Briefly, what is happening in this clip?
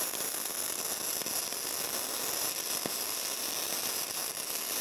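WR0-250 gasless flux-cored wire welder running a fillet weld on steel plate: the arc sizzles steadily.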